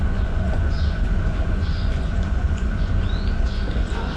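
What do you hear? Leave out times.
Steady low background rumble with a faint steady whine, and small birds chirping faintly throughout.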